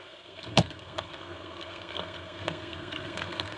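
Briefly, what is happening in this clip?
HO scale model diesel locomotive running toward the track-level camera: a buzzing motor hum and a patter of small rattling clicks that grow steadily louder as it nears.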